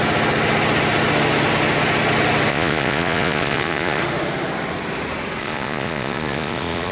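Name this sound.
diesel generator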